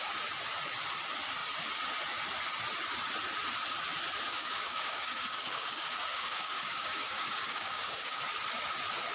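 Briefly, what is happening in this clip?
Heavy rain pouring steadily, a dense even hiss that holds without a break.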